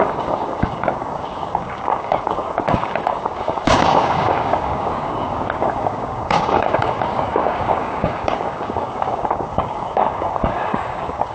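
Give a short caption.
Aerial fireworks display: shells bursting in sharp bangs at irregular intervals.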